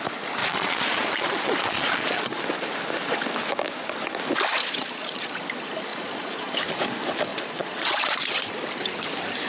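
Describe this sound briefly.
Flowing river water with repeated splashing and sloshing at the surface as a freshly caught sea trout is held in the water before release.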